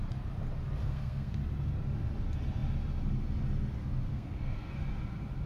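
Steady low rumble of a London black cab's engine and road noise, heard from inside the passenger compartment.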